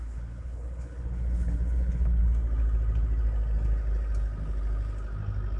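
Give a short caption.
Off-road 4x4's engine running under load, heard from inside the cab as it climbs a bank.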